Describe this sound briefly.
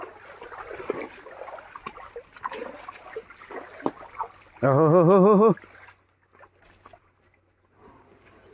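Rustling and splashing noises.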